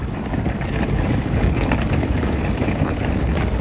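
A collapsible folding wagon's wheels rolling over rough asphalt: a steady low rumble with a few small clicks and rattles from the frame.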